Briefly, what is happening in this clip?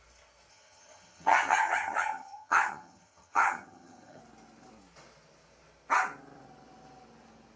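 Small dog barking in short, sharp barks.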